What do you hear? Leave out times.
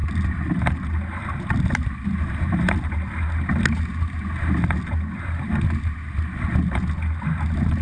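Onboard sound of a racing double scull being rowed hard.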